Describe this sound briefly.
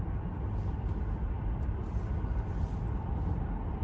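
Car driving at road speed, heard from inside the cabin: a steady low rumble of tyres and engine, with a few faint ticks scattered through it.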